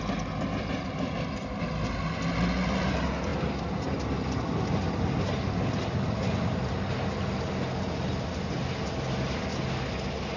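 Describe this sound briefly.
Diesel locomotive engines running in a rail yard with a steady low rumble.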